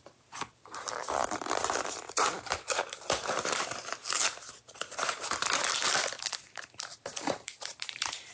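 Gift packaging crinkling and tearing as a small gift box is unwrapped and opened by hand: irregular rustling with a few sharper rips, the loudest about three and five and a half seconds in.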